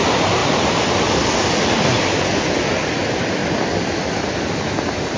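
River rapids rushing over rock below a footbridge: a steady, even sound of white water.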